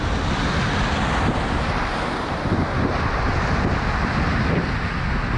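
Ocean surf breaking and washing over a rocky shoreline, a steady rush of foaming water, with a heavy rumble of wind on the microphone underneath. It starts abruptly just after the beginning.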